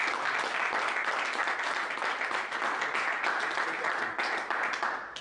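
Audience applauding, starting sharply and dying away near the end.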